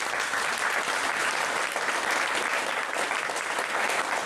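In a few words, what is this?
audience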